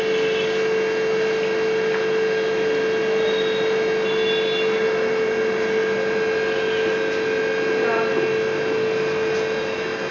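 A steady electrical hum with one strong constant mid-pitched tone, unchanging throughout, with a few faint short high chirps about three and four seconds in.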